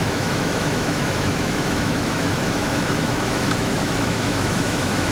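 Steady machine hum and hiss with a faint high tone held through it, even in level throughout.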